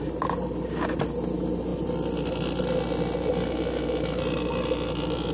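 Steady hum of a small motor, with two faint clicks about half a second and just over a second in.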